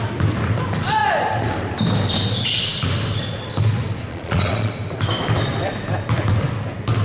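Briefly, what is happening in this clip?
Basketball game play in a large hall: a ball bouncing on a hardwood court, short high sneaker squeaks, and players' indistinct shouts, all echoing in the gym.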